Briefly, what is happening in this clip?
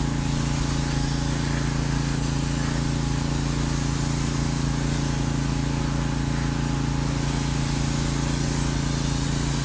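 A steady engine drone under the hiss of a high-pressure water spray, which swells and fades as the wand works over a semi truck's wheels and tyres.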